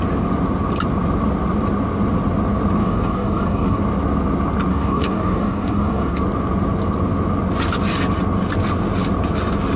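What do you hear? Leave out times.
A person chewing a breakfast biscuit sandwich close to the microphone, with small clicks of chewing and the foil wrapper over a steady low hum inside the car.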